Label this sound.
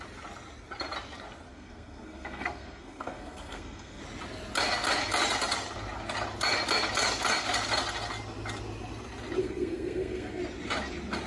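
hydraulic breaker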